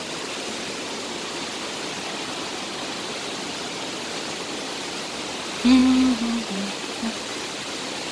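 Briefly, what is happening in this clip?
Steady rush of a waterfall and its stream.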